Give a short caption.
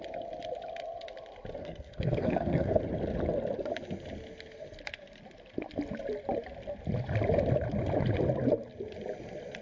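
A scuba diver's breathing heard underwater.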